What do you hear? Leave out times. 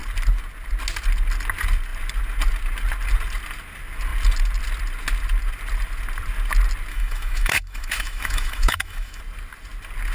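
Wind rumbling on a helmet camera's microphone over the rattle and tyre noise of a mountain bike descending a dirt trail. It grows louder as the bike picks up speed.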